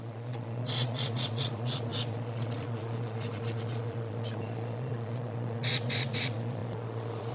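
Short hissing squirts from an aerosol spray can: about six quick squirts a second in, then three more about six seconds in, over a steady low hum.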